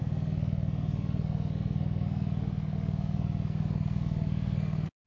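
Pump running with a loud, steady low drone and a rapid even pulsing, cutting off suddenly about four and a half seconds in.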